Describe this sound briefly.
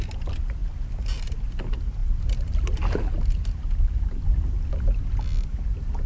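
Wind rumbling on the microphone over small waves slapping a boat's hull, with scattered short knocks.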